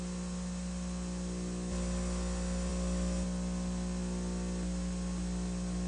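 Steady electrical mains hum with a faint hiss behind it.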